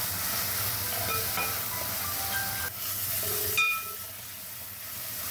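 Onion, tomato and green masala sizzling as they fry in oil in an aluminium pan, stirred with a metal spatula that scrapes and clinks against the pan a few times. A sharp clink about four seconds in is the loudest, and the sizzle dips briefly after it.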